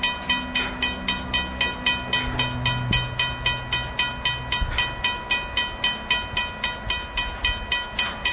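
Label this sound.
crossing bell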